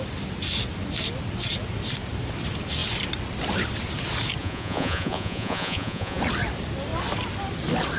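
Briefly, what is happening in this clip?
Fly line being stripped in by hand through the rod guides after a cast.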